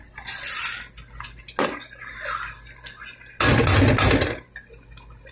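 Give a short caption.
A metal spoon scraping and clinking against a nonstick karahi as mutton pieces in spice and yoghurt masala are stirred, in many short irregular strokes.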